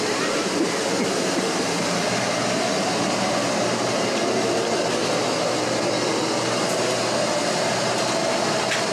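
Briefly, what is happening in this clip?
Bee vacuum running steadily on low suction as its hose draws honeybees off the exposed comb.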